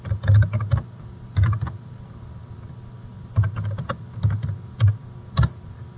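Typing on a computer keyboard: several short bursts of keystrokes as a terminal command is entered.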